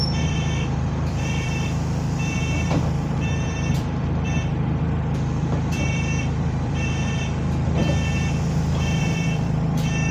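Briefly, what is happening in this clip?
Single-deck bus's diesel engine heard from inside the saloon.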